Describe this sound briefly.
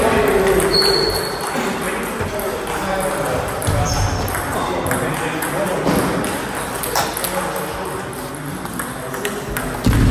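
Table tennis rallies: the celluloid-type ball clicking off rubber bats and the table in quick exchanges, with occasional low thumps. Voices talk in the background.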